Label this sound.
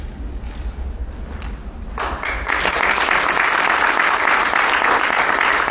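applause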